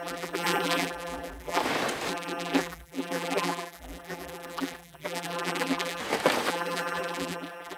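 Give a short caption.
A plastic sled being dragged across snow, its hull hissing and scraping, with footsteps crunching in the snow.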